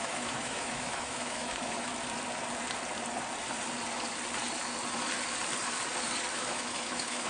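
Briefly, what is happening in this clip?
Chicken breast fillets sizzling steadily in a hot non-stick frying pan as more pieces are laid in.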